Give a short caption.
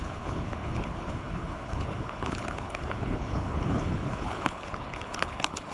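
Rain falling, with many scattered sharp drop taps over a steady low wind rumble.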